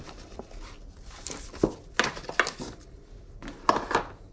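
Paper flour bag crinkling in several short bursts as it is handled and flour is poured from it into a plastic bowl.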